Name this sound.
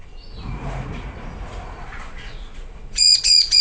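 prinia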